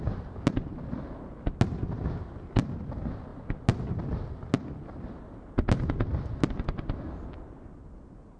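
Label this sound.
fireworks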